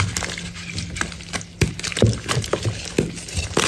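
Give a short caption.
Hands squeezing and breaking apart blocks of reformed chalk, the crumbly chunks giving a dense, irregular run of crunches and crackles as they fall to powder.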